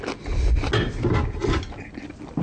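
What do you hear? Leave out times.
Close-up eating sounds: chewing and smacking on jjapaghetti noodles, steak and crunchy kimchi, with chopsticks clicking on the plate.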